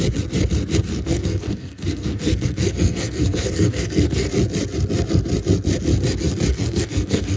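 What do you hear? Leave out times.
Steel wire brush scrubbed in fast, even back-and-forth strokes to take rust off the metal of old grass shears on a wooden table.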